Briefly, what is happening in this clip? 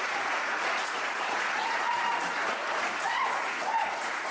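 Audience applauding steadily.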